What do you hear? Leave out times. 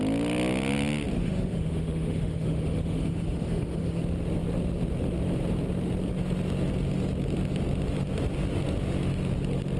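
Yamaha WR400F's single-cylinder four-stroke engine pulling hard up a sand dune, its revs dipping and climbing again several times.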